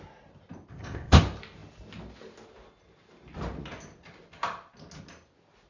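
Door being opened and an over-the-door swing's padded anchors pulled off its top edge. A sharp knock about a second in, then rustling of straps with a few lighter knocks.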